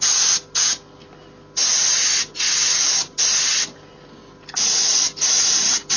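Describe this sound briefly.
Airbrush spraying paint in short hissing bursts, the trigger pressed and released over and over.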